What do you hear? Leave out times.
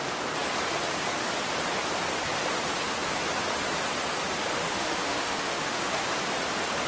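Running water of a waterfall and a shallow rocky stream: a steady, even rush over stones, with no breaks.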